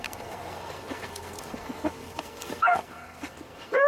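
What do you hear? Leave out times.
Pack of beagles baying as they run a rabbit's scent trail.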